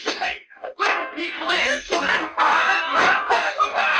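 Men's voices shouting, with sharp slap-like hits, loud and dense from about a second in.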